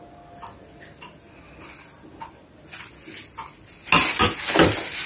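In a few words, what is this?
spoon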